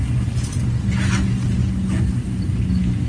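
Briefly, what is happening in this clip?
Tongs clicking and scraping now and then in a pan of mushrooms simmering in red wine on a grill, over a low steady hum.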